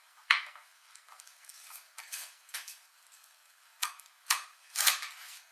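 Kitchen knife cutting through a lemongrass stalk onto a wooden cutting board: a few sharp, irregular knocks, the loudest about half a second in and two more close together near the end.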